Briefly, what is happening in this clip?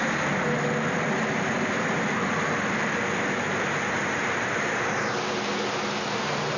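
Steady, loud rushing hiss of water spray and mist over a faint low machine hum.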